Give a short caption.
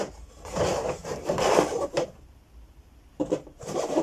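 Motorcycle front fork leg being handled in a metal oil drain pan: metal scraping and clattering against metal in several short spells.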